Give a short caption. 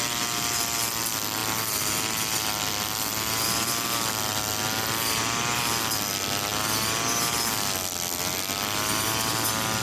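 Brush cutter running continuously while cutting grass, a steady buzz whose pitch wavers up and down throughout.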